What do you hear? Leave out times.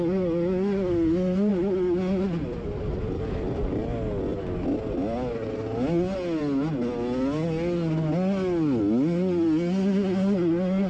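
1985 Honda CR125's single-cylinder two-stroke engine at race pace, revving up and falling back again and again through gear changes and corners, with brief drops in revs several times.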